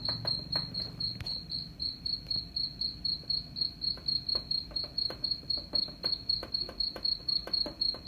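Recorded cricket chirping played through a smartphone speaker as a supposed rat repellent: a high, even chirp pulsing about four times a second. Scattered sharp clicks come from the rat moving about in its wire cage trap.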